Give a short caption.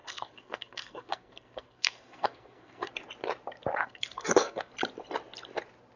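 Close-miked wet chewing and biting, with crisp crunches, as a person eats kare-kare (oxtail, beef shank and vegetables in peanut sauce) by hand.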